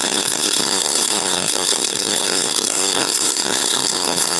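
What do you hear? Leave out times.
MIG welding arc running steadily on a steel plate, a continuous hissing crackle. The ESAB EMP 215ic welder is set to 100% inductance.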